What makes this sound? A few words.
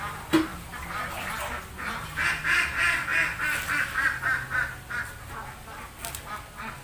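duck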